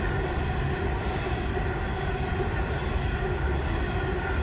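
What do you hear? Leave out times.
Coal train's hopper wagons rolling past close by at steady speed: a continuous rumble of steel wheels on the rails, with steady whining tones over it.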